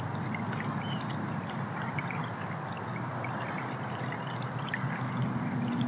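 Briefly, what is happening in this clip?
Water trickling and pouring steadily, with many faint high ticks scattered over it.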